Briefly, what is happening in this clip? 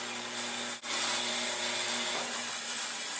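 Band saw running with a steady hum.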